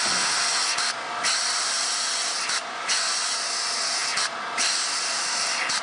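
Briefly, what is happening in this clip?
Pneumatic pull-type rivet gun hissing with compressed air as it is cycled without a rivet.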